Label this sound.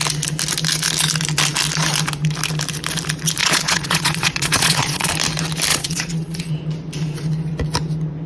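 card pack wrapper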